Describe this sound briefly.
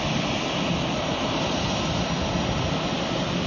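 Jet engines of an Air India twin-engine airliner running at taxi power as it rolls along the apron: a steady rushing noise with a thin high whine over it.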